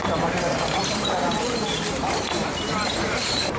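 A street procession passing: people's voices in the background with a few scattered sharp clicks and knocks.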